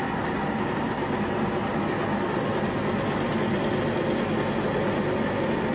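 Schaublin 13 milling machine running under cut: a spinning milling cutter takes a flat off a round metal workpiece clamped in the vise. The sound is a loud, steady mix of spindle and gear hum with cutting noise, and it holds even throughout.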